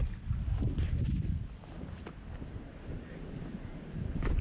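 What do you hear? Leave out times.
Wind buffeting a GoPro's microphone in a storm, a loud uneven rumble that rises and falls in gusts, with scattered short knocks and splashes of steps through shallow floodwater.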